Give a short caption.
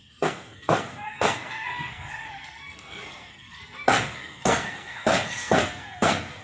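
Repeated sharp metallic bangs and clatter, each with a short ringing tail, at irregular intervals, from corrugated iron roofing sheets being pulled loose and handled; a rooster crows in the background.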